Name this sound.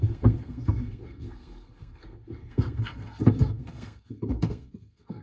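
dog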